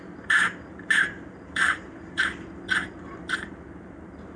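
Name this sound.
bird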